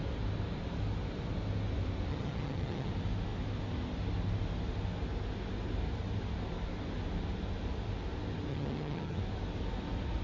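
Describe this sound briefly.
Steady room tone: an even hum and hiss from air conditioning or ventilation, with no clear events.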